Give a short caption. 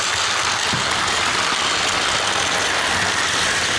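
Seven battery-powered TrackMaster toy trains running at once on their tracks: a steady whirring and rattling of small gear motors and plastic wheels.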